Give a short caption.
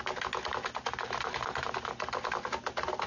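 Hansung electrostatic-capacitive (contactless) keyboard being typed on fast: dense runs of keystrokes broken by brief pauses, making a key noise the owner calls grating.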